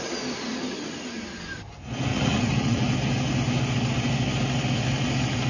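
Shopsmith Mark V motor and bandsaw running, with a faint whine that falls in pitch as the speed is turned down. About two seconds in the sound briefly drops, then the steady hum of the bandsaw running at the lower speed follows as its blade cuts a wooden strip.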